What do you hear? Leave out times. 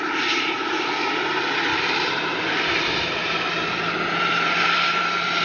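Large-scale RC Aérospatiale Gazelle model helicopter in flight, powered by a Jakadofsky Pro 6000 model gas turbine: a continuous turbine whine over the rotor noise. The whine's pitch rises and falls slightly several times as the helicopter flies back and forth.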